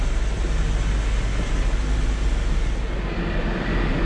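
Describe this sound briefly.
Jeep Wrangler driving slowly over a rough off-road trail: a steady low engine and drivetrain rumble with irregular knocks and rattles.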